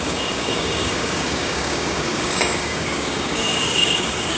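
Steady street traffic noise from motorbikes, scooters and rickshaws on a busy road, with a few brief high tones near the end.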